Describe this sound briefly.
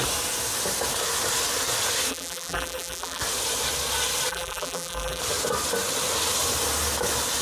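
Chicken curry masala sizzling in oil in an aluminium pot while a wooden spatula stirs and scrapes through it. Scattered light knocks of the spatula against the pot come through the sizzle. This is the bhuna stage, with the chicken frying in the spice paste.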